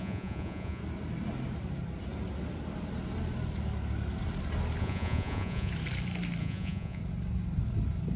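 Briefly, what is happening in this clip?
Cat GP15N LPG forklift's engine running as the truck is driven.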